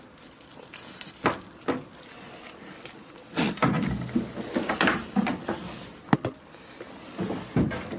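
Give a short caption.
Goats eating banana from a hand, close up.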